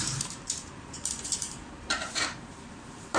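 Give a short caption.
Scattered clicks, taps and scrapes of hands handling the wiring and plastic parts of an opened HP LaserJet P1102 laser printer.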